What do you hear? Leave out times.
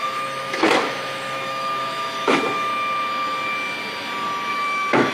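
Falcon 900B engine 2 thrust reverser doors cycling during a ground functional check.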